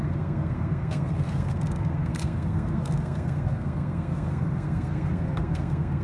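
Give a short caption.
Boeing 737-800 passenger cabin noise: the steady low drone of the engines and airflow, unchanging throughout. A few faint clicks and rustles come from the seat-back tray and the safety card being handled.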